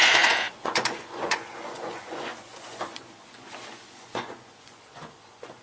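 Glass storm door moving on its closer: a loud rattling hiss that stops about half a second in, followed by scattered light knocks and clicks.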